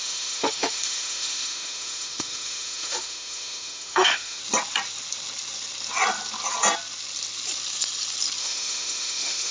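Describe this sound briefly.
Sliced onions, tomatoes, peanuts and curry leaves sizzling in hot oil in a kadai, a steady hiss, while a slotted metal spatula stirs and scrapes against the pan in many short clicks and scrapes.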